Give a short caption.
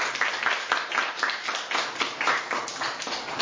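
Hands clapping in a quick, even rhythm.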